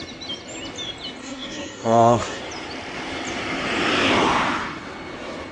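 Small birds chirping during an e-bike ride, with a brief hum of a man's voice about halfway through. Then a rushing noise swells up, peaks and fades over about two seconds.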